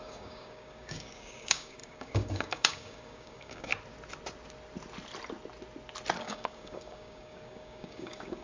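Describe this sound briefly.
Clicks, crackles and a few thumps of things being handled on a cluttered table, a plastic water bottle among them, over a steady faint hum.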